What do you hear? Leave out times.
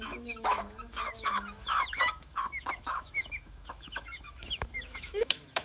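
A flock of young chickens clucking and cheeping as they feed.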